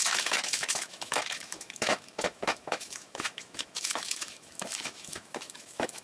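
Packaged tools and blocks of polymer clay being put into a clear plastic storage box: an irregular run of plastic clicks, knocks and crinkling packaging, busiest in the first few seconds and sparser after.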